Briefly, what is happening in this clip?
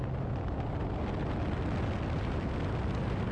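Seven-style open-cockpit sports car driven at speed, its engine running steadily under load as heard from the open cockpit, mixed with loud wind buffeting on the microphone.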